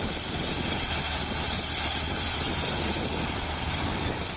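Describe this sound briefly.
Shantui SD22 crawler bulldozer's diesel engine running steadily while it pushes topsoil, with a constant high-pitched whine over the engine's low hum.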